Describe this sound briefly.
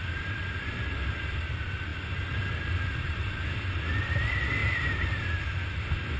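Steady wind rushing over a helmet camera's microphone while flying under an open parachute canopy, with a faint high whistle that wavers in pitch.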